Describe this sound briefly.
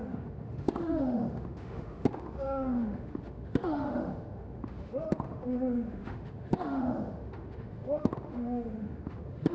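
A long tennis rally on clay.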